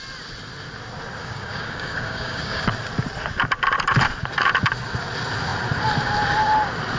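Snowboard sliding and scraping over packed snow, with wind rushing over the body-mounted microphone. A burst of knocks and edge scrapes comes about two and a half to four and a half seconds in as the board spins around on the snow.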